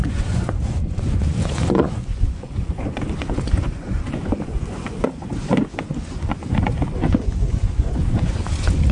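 Wind buffeting the microphone with a steady low rumble, over scattered small knocks and clicks; the sharpest knock comes about two seconds in.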